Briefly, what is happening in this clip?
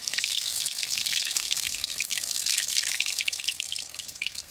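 Battered pumpkin flowers deep-frying in hot oil in an iron wok: the oil sizzles, swelling and dying down several times, with the clicks and scrapes of a metal spatula turning the fritters.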